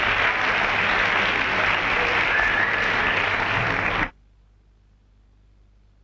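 Audience applauding, cutting off suddenly about four seconds in, followed by near silence with a faint hum.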